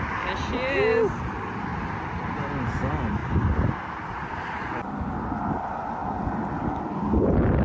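Wind buffeting the microphone over a steady background of road traffic, with a short voice-like call about half a second in. A loud rush of wind noise starts suddenly about seven seconds in and lasts over a second.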